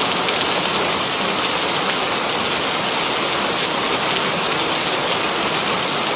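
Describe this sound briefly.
Steady rain falling, an even hiss of many drops that holds unchanged throughout.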